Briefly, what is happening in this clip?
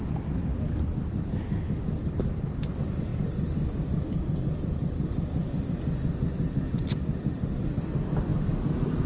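Steady road-traffic rumble of a city street.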